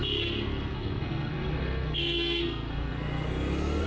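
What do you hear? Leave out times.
Motorcycle engine running while riding along a wet street.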